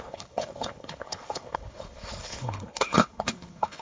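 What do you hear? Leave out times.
Pot of water boiling over a wood fire, with many small crackles and pops.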